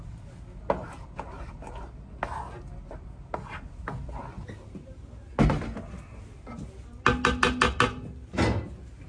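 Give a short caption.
Metal cookware clinking and clattering while bungeoppang (fish-shaped bread) is being made: scattered knocks and clicks.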